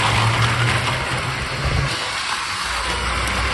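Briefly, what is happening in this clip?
Toy brick train running on grey plastic track, its wheels making a steady rattling hiss on the rails with a low hum under it and a few faint clicks.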